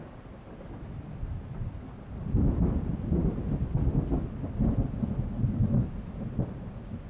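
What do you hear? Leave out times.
Steady rain.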